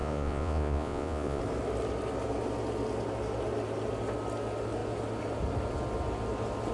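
Steady low mechanical hum and rumble with a faint constant high whine, unchanging throughout.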